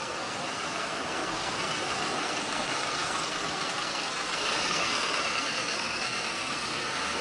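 Steady city street noise led by a motor vehicle's running engine, with a deeper engine rumble added from about four and a half seconds in until near the end.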